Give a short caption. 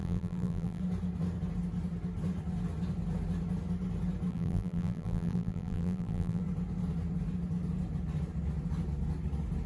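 A 427 Clevor V8 (Ford Windsor block with Cleveland heads), fuel-injected, running steadily and loud just after its first fire-up in four years.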